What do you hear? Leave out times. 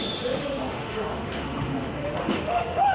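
Open-air football pitch sound.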